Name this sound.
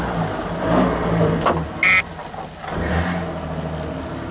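truck engine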